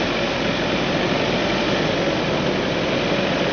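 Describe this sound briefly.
A 4x4's engine running and its tyres on the road as it drives along a narrow country lane, heard from the vehicle's front grille: a steady rush of road noise with an engine note that slowly rises and falls with speed.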